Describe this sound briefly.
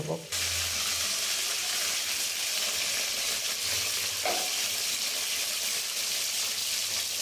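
Katla fish steaks shallow-frying in hot oil in a kadai.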